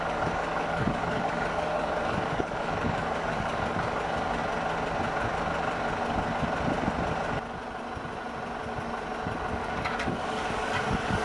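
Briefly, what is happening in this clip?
Construction-site machinery running steadily, a mechanical hum with several steady tones.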